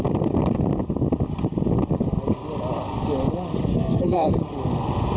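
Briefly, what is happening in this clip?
A motor two-wheeler riding over a rough, puddled dirt track: a loud, uneven rumble of wind on the microphone and jolts from the bumpy surface, mixed with the small engine running.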